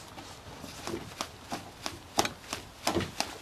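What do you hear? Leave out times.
Handling noise.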